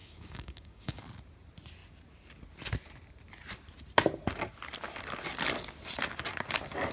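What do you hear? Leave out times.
Paper leaflets and clear plastic clamshell packaging rustling and crinkling as they are handled, in short irregular bursts.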